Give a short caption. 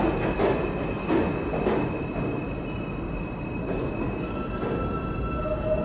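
New York City subway R train pulling into the station and slowing to a stop: wheels knocking over rail joints, with a steady high squeal as it brakes.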